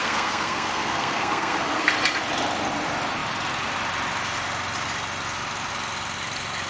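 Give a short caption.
Small engine on a horse-drawn forecart running steadily, with a few sharp metal clanks.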